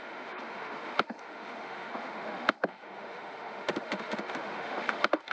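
Steady background hiss with several sharp clicks spread through it, roughly one every second or so.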